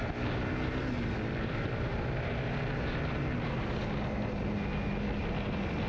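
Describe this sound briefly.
Yamaha MT-15's single-cylinder engine running at speed, its pitch rising and falling with the throttle, over a steady rush of road and wind noise.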